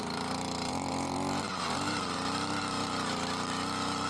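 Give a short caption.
Harbor Freight auger powerhead's two-stroke engine boring a post hole in soil.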